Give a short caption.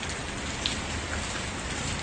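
Steady rain falling: an even hiss with scattered sharp drop ticks.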